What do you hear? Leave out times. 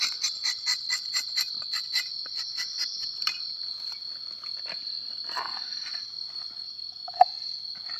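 Night insects, cricket-like, chirping in a steady high trill.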